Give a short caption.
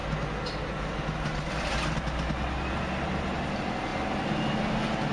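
Rear-mounted Scania 11-litre six-cylinder diesel and automatic gearbox of a Scania L113CRL bus, heard from inside the saloon as the bus drives.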